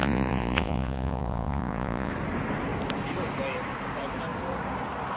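Steady outdoor background noise with no single source standing out, such as wind and distant ambience on a phone microphone, with a couple of faint clicks.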